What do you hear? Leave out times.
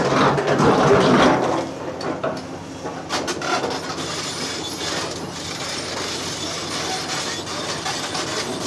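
Excavator working on track demolition: the diesel engine runs steadily while steel track material clanks and scrapes.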